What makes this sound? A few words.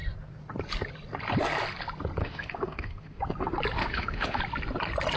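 fish splashing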